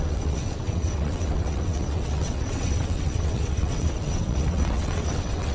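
Falcon 9 first stage's nine Merlin engines firing during ascent: a steady, deep rumble.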